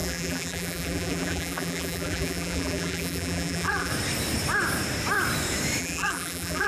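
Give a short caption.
Woodland ambience: a steady high insect drone with scattered high bird chirps.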